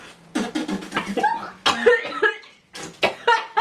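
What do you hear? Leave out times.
A woman coughing and laughing in short fits after eating a foul-tasting jelly bean, the canned dog food flavour.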